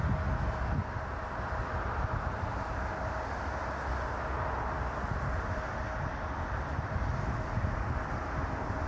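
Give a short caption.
Steady rush of road traffic on an Autobahn.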